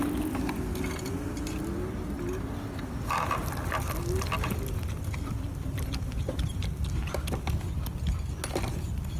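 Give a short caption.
Hoverboard kart's electric hub motors whining faintly, the pitch wavering as it speeds up and turns, with scattered clicks and knocks from the wheels and frame.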